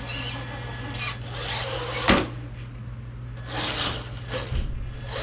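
Scraping and handling noises as a quartz slab is shifted and propped at a steeper angle, with one sharp knock about two seconds in.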